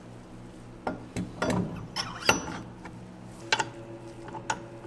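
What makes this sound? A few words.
blender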